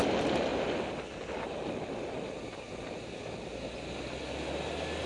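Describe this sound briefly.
Riding noise of a Honda CBF600 motorcycle under way: wind rushing over the microphone mixed with the engine.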